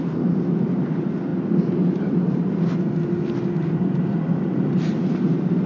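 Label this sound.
machinery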